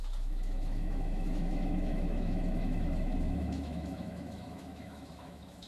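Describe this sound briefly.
A sudden loud rush of water with a deep rumble underneath.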